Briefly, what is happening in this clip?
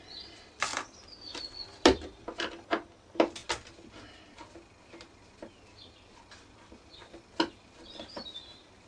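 Scattered clicks and knocks of a screwdriver undoing screws and a plastic cover plate being handled on a vacuum cleaner's housing.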